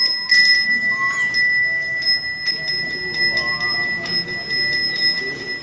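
A Balinese priest's hand bell (genta) rung continuously during temple prayers: a steady high ringing, kept going by quick repeated strikes of the clapper.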